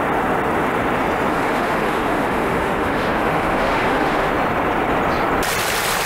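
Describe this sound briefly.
Steady rush of river water pouring over a weir.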